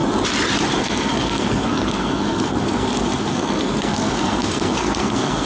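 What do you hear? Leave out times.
Meat sizzling and crackling inside aluminium foil under a hot clothes iron: a steady sizzle with many small pops.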